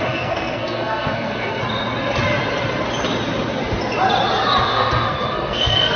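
Light volleyball being played in a large, echoing sports hall: a sharp hit of the light plastic ball just after the start, smaller knocks and shoe sounds through the rally, and players calling out.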